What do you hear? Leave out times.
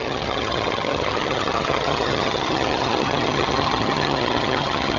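Scania R450 tractor unit's 13-litre straight-six diesel idling steadily, with a diesel knock.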